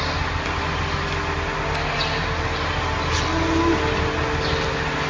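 A large bus's diesel engine idling close by with a steady low rumble.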